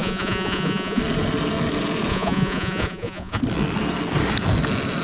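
Penn International II 80TW lever-drag big-game reel being cranked, its gears whirring and clicking as line is wound in against a hooked bluefin tuna. There is a short break in the sound about three seconds in.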